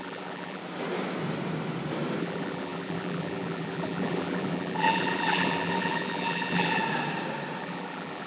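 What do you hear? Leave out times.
Double slat roll forming machine running, its forming rollers and drive giving a steady mechanical din.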